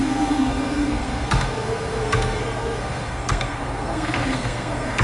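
Computer keyboard being typed on: a few sharp, irregularly spaced key clicks over a steady low hum.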